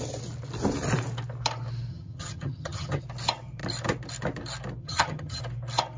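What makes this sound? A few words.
ratchet wrench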